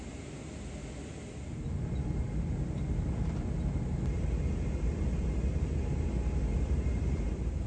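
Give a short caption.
Cabin noise of a Boeing 777-300ER airliner.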